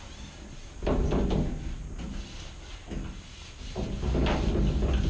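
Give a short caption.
A microfibre window cloth wiping over a glass shower door in irregular strokes, with knocks and rattles from the sliding door moving in its metal frame.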